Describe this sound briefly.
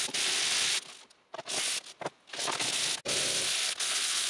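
Hand sanding of painted or filled bodywork: scratchy rubbing strokes in many short stretches that start and stop abruptly.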